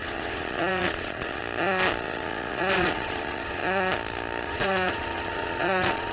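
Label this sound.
welding arc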